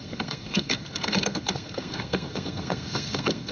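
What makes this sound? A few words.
handling noise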